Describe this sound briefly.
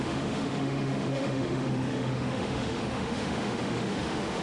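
Midosuji Line subway train running into the station alongside the platform.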